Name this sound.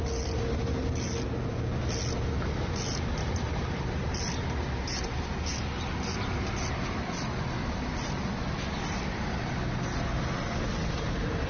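truck engine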